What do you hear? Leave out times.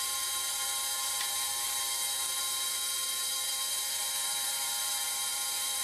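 Metal lathe running with its chuck spinning: a steady whine of several high tones over a hiss, with no clear cutting noise.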